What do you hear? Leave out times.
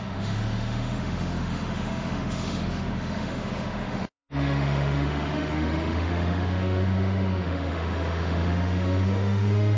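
Toyota Mark II JZX100's turbocharged 1JZ-GTE VVT-i inline-six, with a muffler delete, running on a chassis dyno.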